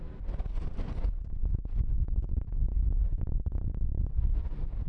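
Wind buffeting the camera microphone: a loud, irregular low rumble with gusty crackles, and a brief stronger gust of hiss about half a second to a second in.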